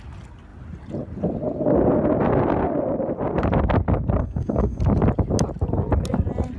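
Wind buffeting a phone's microphone, mixed with handling rustle and irregular knocks. It becomes loud about one and a half seconds in.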